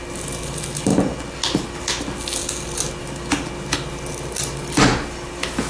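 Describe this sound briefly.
Scattered sharp little clicks and light scrapes from a thin speaker grill being peeled off a smartphone's front and handled between fingertips.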